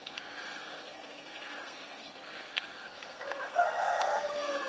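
A rooster crowing once: a single long call starting about three and a half seconds in, its pitch falling as it ends.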